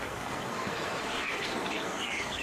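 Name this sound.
bird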